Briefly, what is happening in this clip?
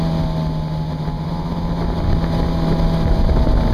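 Yamaha WaveRunner jet ski engine running at speed with a steady droning hum.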